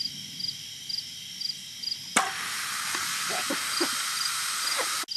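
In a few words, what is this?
cricket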